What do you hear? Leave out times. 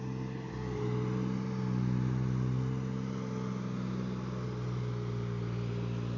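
Diesel tractor engine running at a steady speed.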